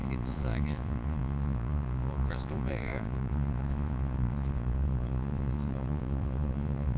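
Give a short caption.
Steady road and engine rumble inside a moving car's cabin, with metal jewelry chains and rings clinking now and then as they are picked through in a wooden jewelry box.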